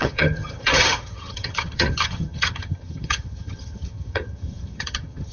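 Scattered, irregular metal clicks and knocks from a wrench on the 15 mm bolt of the transmission cooler line bracket as it is fitted and tightened, with a louder scrape about a second in.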